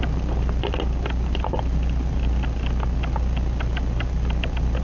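Small metallic clicks and taps as a pocket-watch dial is pressed and worked onto the movement in a movement holder, the sharpest about a second in and a few more near the middle, over faint quick ticking.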